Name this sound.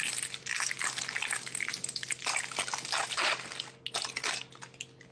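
crunching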